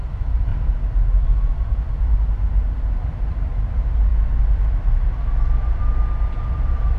all the mornings of the ... - aug 17 2013 saturday 09:20
Maribor, Slovenia, August 2013